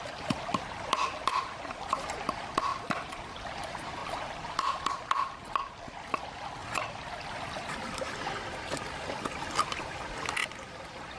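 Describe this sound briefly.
Stream water trickling steadily.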